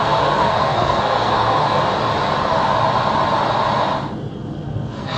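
A steady rushing noise that cuts off about four and a half seconds in.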